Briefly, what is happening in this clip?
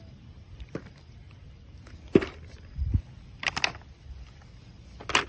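Hard plastic toy guns and their plastic blister packaging being handled and laid on a pile.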